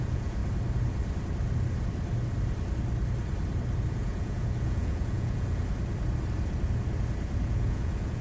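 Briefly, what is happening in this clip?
Steady rush of air in a paint spray booth: the booth's ventilation fans running, with the hiss of a compressed-air spray gun spraying paint onto a steel chassis frame.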